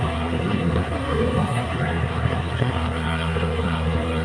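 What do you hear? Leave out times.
Diesel engine of a Hyundai Robex 300LC hydraulic excavator running steadily while the machine works its bucket.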